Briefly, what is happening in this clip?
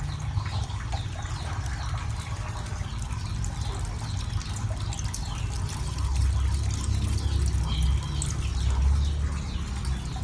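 Water running steadily in the eel tanks, with scattered light clicks and taps of a metal spoon against a plastic feed bowl.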